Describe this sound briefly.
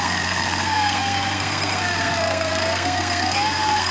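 Jeep Cherokee XJ's engine running steadily while its front winch pulls on a taut cable to drag it out of deep mud, with a whine that wavers slowly up and down in pitch.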